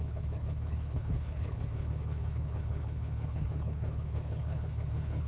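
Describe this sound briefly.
Pickup truck moving slowly, heard from inside the cab: a steady low rumble of engine and drivetrain while it tows a heavy shack trailer over rough trails.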